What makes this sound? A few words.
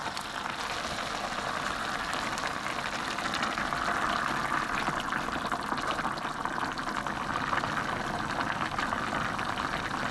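simmering stew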